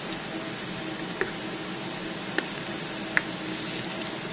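Spatula stirring a thick, simmering chicken pastel sauce in a frying pan, a soft squelching over a steady bubbling hiss. About four light clicks of the spatula against the pan.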